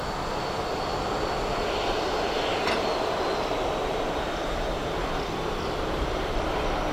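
Boeing 737-800's CFM56-7B turbofan engines running at taxi power, a steady rumble with a thin high whine.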